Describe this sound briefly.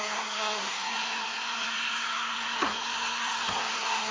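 Electric square-pad palm sander running steadily against a wooden canvas frame.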